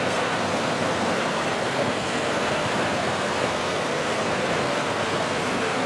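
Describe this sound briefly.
Swift-flowing stream after rain, white water rushing over granite boulders in a steady, loud, even rush.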